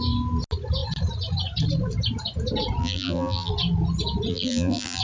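Small birds chirping faintly and continuously over a low background rumble, with a single sharp click about four and a half seconds in.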